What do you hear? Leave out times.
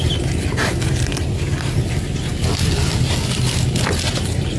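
A pig rooting with its snout in wet soil and grass: scattered soft crunches and crackles of earth and roots being torn up.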